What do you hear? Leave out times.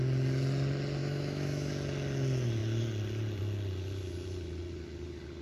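Pulling tractor's diesel engine revving high.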